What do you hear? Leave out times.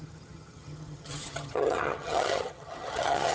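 A rigid watch presentation box being pulled apart and opened by hand: rubbing and sliding of its parts.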